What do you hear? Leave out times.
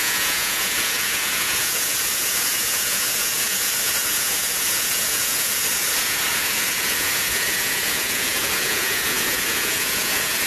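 Waterjet cutting machine under high pressure.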